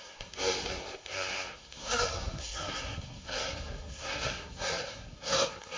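A hiker's hard, rapid breathing close to the microphone, about two breaths a second, from the exertion of a steep uphill climb. Wind rumbles on the microphone from about half a second in.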